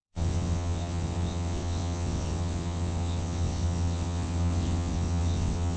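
Outdoor background: a steady low rumble of wind and distant noise with faint, scattered high chirps of small birds. It starts abruptly after a fraction of a second of silence.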